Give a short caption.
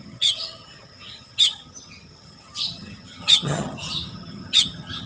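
Baya weaver chirping.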